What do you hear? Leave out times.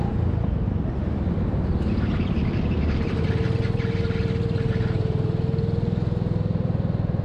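Go-kart motor heard onboard while racing, its pitch rising and falling again and again as the kart speeds up and slows through the corners.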